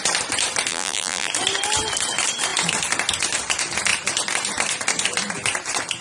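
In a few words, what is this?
applause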